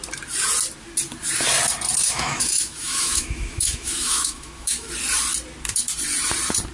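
Vegetable peeler scraping the skin off a zucchini in repeated short, rasping strokes.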